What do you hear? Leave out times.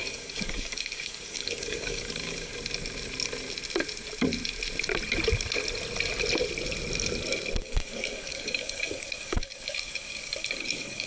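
Underwater sound picked up through a speargun-mounted camera housing: a low rush of water with scattered small clicks.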